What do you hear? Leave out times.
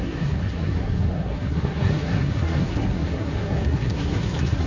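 A van driving on a highway, heard from inside the cab.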